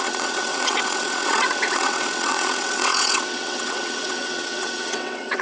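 Metal lathe running, with the audio sped up, as a cutting tool turns the wheel of a 5-inch-gauge locomotive wheelset. A steady machine noise carries scraping bursts from the cut, loudest about three seconds in, and stops abruptly at the end.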